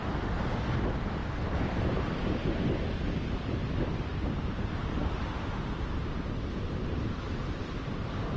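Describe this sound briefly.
Atlantic Ocean surf washing steadily, with wind rumbling on the microphone.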